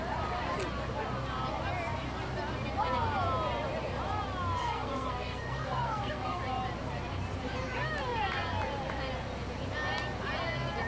Main Street, Vancouver, BC, Canada - Main Street Car Free Festival